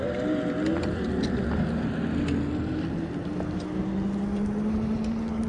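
Wind and road noise from riding an electric fat-tire bike, a steady rumble with a thin tone that rises slowly near the end, cutting off suddenly.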